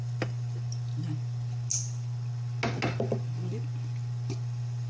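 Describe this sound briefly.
Clicks and knocks from a bottle of spiced vinegar being handled and set back down on the counter.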